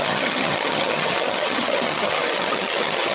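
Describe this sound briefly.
Stream water rushing steadily over a low rocky cascade, an even, unbroken splashing rush.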